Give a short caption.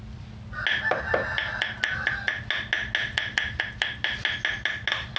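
Kitchen knife mincing garlic on a round wooden chopping board.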